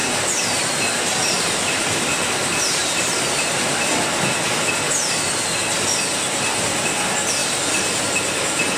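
Rotary hot-glue labeling machine and bottle conveyor running at production speed: a steady mechanical din with repeated short high squeals that fall in pitch every second or two.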